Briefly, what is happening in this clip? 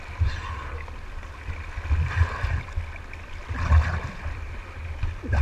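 Fast river water rushing and splashing around a whitewater kayak, with irregular low thumps of water slapping the hull.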